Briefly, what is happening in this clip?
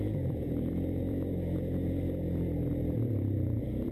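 ATV engine running as the quad is ridden, its pitch rising and falling with the throttle.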